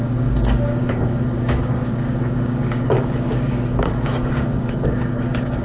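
Irregular clicks of a computer keyboard and mouse as the random list is set up, with two louder clicks about three and four seconds in, over a steady low electrical hum.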